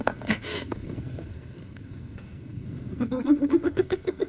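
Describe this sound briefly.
Boys snickering.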